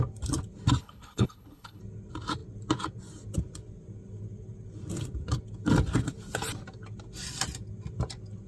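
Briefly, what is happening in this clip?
Kitchen clatter of items being handled and set down on a counter around a ceramic bowl.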